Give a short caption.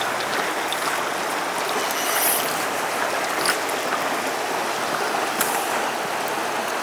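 River current rushing over a riffle: a steady wash of flowing water, with a few faint clicks.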